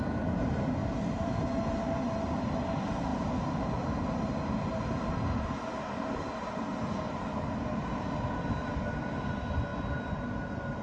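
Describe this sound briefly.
Airliner's engines running: a steady whine over a deep rumble, slowly fading as the aircraft moves away.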